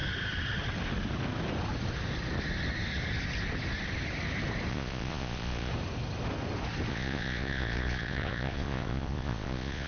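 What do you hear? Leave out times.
Honda GX390 single-cylinder four-stroke engine of a rental kart running hard at racing speed, heard onboard.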